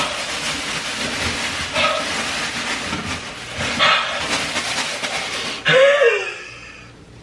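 Crinkling and rustling of a paper takeout bag for about six seconds, then one short whine that rises and falls.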